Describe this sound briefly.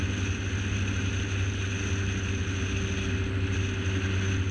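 A car driving at steady cruising speed: a steady engine hum with tyre and wind noise, unchanging throughout.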